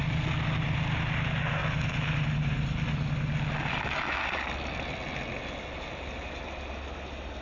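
Home-built electric motorcycle riding by with a steady low hum and tyre and wind noise, swelling to a peak about four seconds in. It then drops suddenly to quieter, distant road noise.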